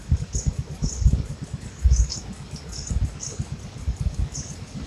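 Insects chirping in short high-pitched pulses, about one a second, over an uneven low rumble on the microphone.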